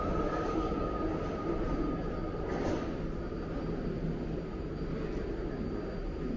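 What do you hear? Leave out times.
Underground BART station with a BART train standing at the platform: a steady rumbling hum of train and station.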